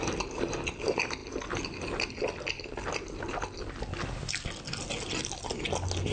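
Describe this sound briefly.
Close-miked eating of spicy sauced fried chicken: steady wet chewing with frequent crunchy, crackling bites and sticky mouth sounds.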